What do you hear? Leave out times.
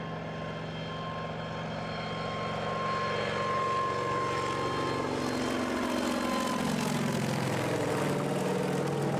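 Kamov Ka-26 helicopter, its twin nine-cylinder radial piston engines and coaxial rotors running, making a pass.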